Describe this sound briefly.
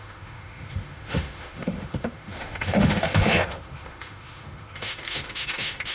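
Plastic wrapping rustling and crinkling as it is handled, with bunches of clicks and knocks from plastic containers and a bottle handled on a wooden table.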